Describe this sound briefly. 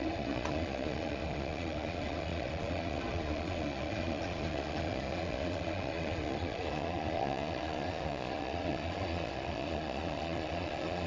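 Commercial gas wok burner running at full flame under a dry wok, a loud steady rumbling noise.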